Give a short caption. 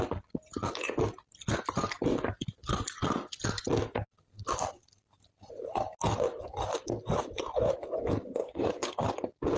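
Frozen shaved ice coated in matcha powder being bitten and chewed: dense runs of crisp crunching, broken by a few short pauses.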